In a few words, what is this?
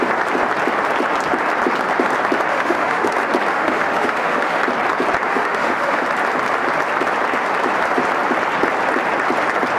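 applause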